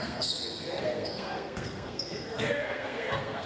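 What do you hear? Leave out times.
A basketball being dribbled on a hardwood gym floor, with repeated bounces among the shouts and talk of players and spectators in a large echoing gymnasium.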